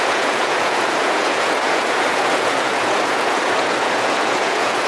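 Steady, even rushing of water with no breaks or rhythm in it.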